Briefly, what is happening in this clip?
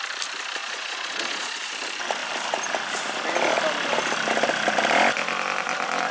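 Trials motorcycle engines running at low revs with throttle blips.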